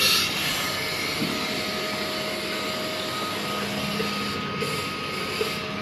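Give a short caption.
Tap water running into a ceramic wall-mounted washbasin as a steady hiss.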